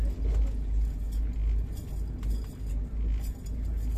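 Steady low rumble of a moving express train heard inside the passenger coach.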